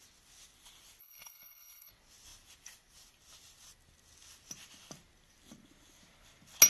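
Gloved hands handling a steel rivet-heading tool: faint rubbing and a few small knocks, then one sharp metallic clank with a brief ring near the end.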